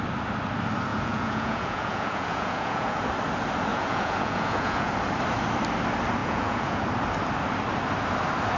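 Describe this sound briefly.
A motorcade of SUVs, vans and police cars driving past at speed: a steady mix of engine and tyre noise on the road, with no sirens.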